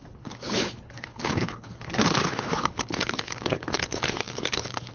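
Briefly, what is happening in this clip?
Crinkly packaging being handled and torn open, rustling and crackling in irregular bursts over a steady low hum.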